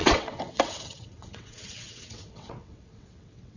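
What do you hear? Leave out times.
Foam beads shaken out of small plastic jars into a glass dish full of beads: bursts of light rustling and crinkling pours, with a few sharp plastic clicks from handling the jars.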